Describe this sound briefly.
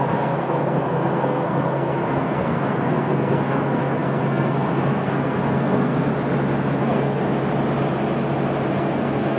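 Propeller engine of a Dyn'Aero MCR4 light aircraft running steadily in cruise, heard from inside the cabin as an even, unchanging hum with rushing air noise.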